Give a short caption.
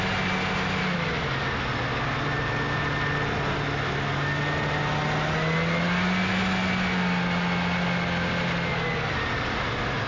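A 1979 Scorpion Whip snowmobile's Cuyuna 440 two-stroke twin engine running under way, loud and continuous.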